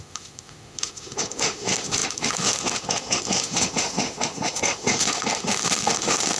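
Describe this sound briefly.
Close rustling and crackling of dry crop litter against the microphone of a phone lying on it, in irregular bursts.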